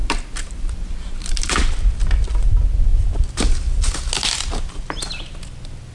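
Wind buffeting the microphone, which has no windscreen, dying down about four and a half seconds in, with crunching footsteps on dry leaves and loose rock. A bird chirps briefly twice near the end.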